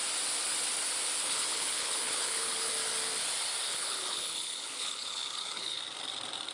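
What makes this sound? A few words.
angle grinder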